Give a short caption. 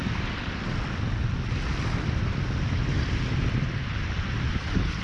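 Wind buffeting the microphone in gusts over the wash of small waves breaking on a sandy shore.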